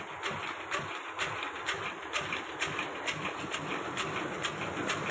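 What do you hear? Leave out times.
Old 22 hp stationary diesel engine running steadily under load, driving a tube-well pump, with an even, regular beat.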